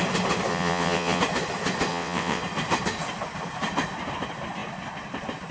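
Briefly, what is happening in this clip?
Moka Railway steam-hauled train's wheels clicking rhythmically over the rail joints, fading steadily as the train moves away.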